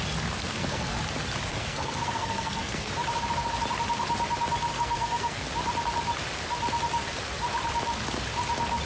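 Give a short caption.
Heavy rain falling steadily on leaves.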